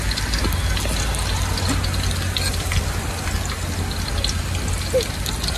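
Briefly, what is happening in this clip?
Chopped onion sizzling in hot oil in a cooking pan, a steady hiss with scattered small crackles and pops.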